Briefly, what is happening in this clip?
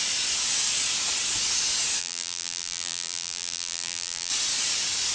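Febreze air freshener aerosol can spraying in one long, steady hiss.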